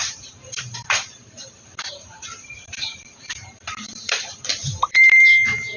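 Scattered light clicks and taps, then a single sharp ding about four and a half seconds in that rings on at one clear pitch for about a second before fading.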